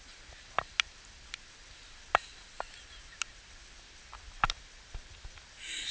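A person reaching into bramble undergrowth makes scattered sharp ticks and snaps at irregular intervals, with a short rustle of leaves and waterproof clothing about five and a half seconds in.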